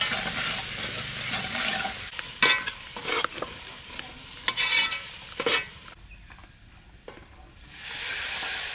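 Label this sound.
frying food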